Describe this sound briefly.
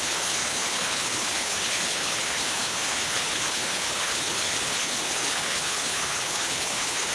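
Steady, loud rushing hiss of airflow over a camera mounted on a jet trainer's wing in flight.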